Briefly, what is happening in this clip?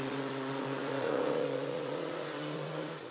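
Race car engines on a wet track. A sports-prototype accelerates away, its pitch stepping up with several upshifts.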